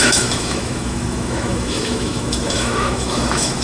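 A few faint clicks and scrapes of a thin wire being worked into a drip coffee maker's water-line fitting to clear out calcium buildup from the clogged line.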